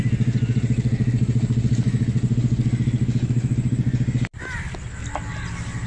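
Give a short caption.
An engine running steadily nearby, a low even hum with a fast regular pulse.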